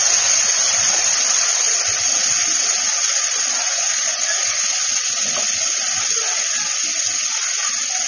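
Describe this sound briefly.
Onion masala sizzling loudly in hot oil in a kadai after liquid is poured in, a steady hiss that slowly dies down.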